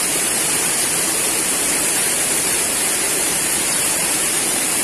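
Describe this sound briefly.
Steady rushing of flowing water from a small muddy stream, an even noise with no breaks.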